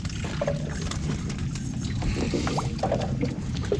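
Steady low hum of a fishing boat at sea, with a few small knocks and clatters on deck.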